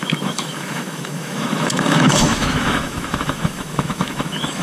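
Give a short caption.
A baitcasting rod and reel being cast from a small boat: two sharp clicks.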